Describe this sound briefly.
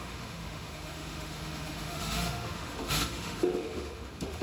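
Diesel engine of a Dynapac CP27 pneumatic-tyred road roller running with a deep, steady rumble.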